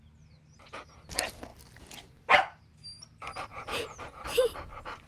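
A dog panting and snuffling in irregular short bursts, with the loudest one about halfway through.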